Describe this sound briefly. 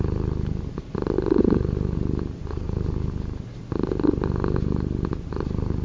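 Domestic cat purring steadily and close.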